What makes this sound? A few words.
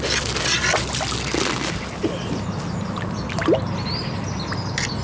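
fish splashing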